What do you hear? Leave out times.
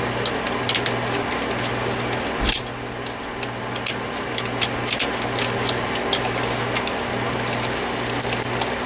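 Scattered small clicks and light metal taps of parts and hand tools as the oscillator mechanism of a Windmere DF-7 oscillating fan is taken off.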